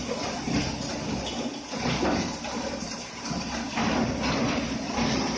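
Stainless-steel bone crusher running with a loud, steady grinding din, broken by irregular sharp cracks and knocks as bone is fed in and broken up.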